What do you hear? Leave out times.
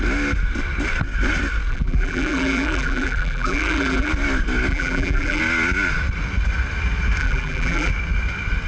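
Dirt bike engine heard close up from a camera on the bike, revving up and falling back again and again as the rider works the throttle up a rough trail, with sharp knocks and rattles from the bike over the bumps.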